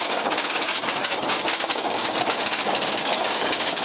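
Rattling clatter of lion dance equipment being moved across asphalt: a dense, continuous run of rapid knocks and rattles that drops away near the end.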